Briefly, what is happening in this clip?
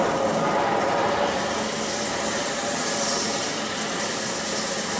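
Electric wet floor grinding machine running, its rotating stone-grinding head working a water-flooded stone floor.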